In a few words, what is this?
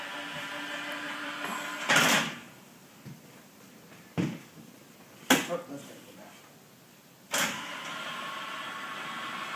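wheelchair lift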